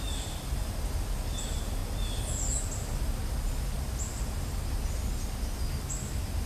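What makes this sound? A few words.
bird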